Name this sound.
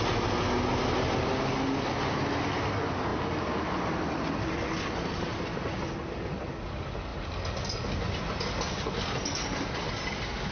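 diesel locomotive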